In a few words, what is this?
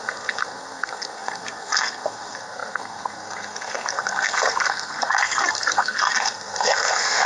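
water splash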